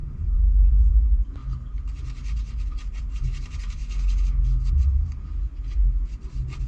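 A stiff bristle brush scrubbed back and forth over a cut-steel knuckleduster plate in quick, scratchy strokes, starting about a second in, with dull handling knocks underneath.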